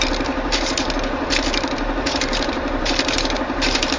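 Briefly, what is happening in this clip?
Vintage film projector running: a fast, steady mechanical rattle over a low hum, with scattered clicks and crackles.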